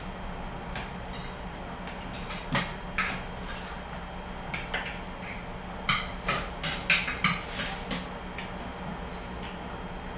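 Spoons and forks clinking against plates as people eat: scattered sharp taps, with a busier run of clinks around the middle, over a faint steady hum.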